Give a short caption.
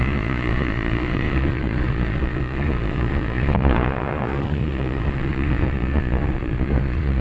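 Honda CRF250 Rally's single-cylinder four-stroke engine running steadily under way, with wind on the microphone.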